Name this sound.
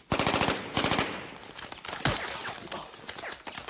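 gunfire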